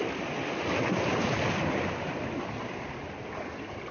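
Sea waves washing in among shoreline rocks, swelling to a louder surge about a second in and then slowly ebbing.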